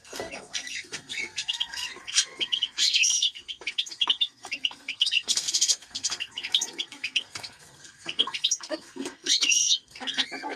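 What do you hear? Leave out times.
Goldfinches and canaries in an aviary chirping and twittering, many short, high calls overlapping, with now and then a flutter of wings.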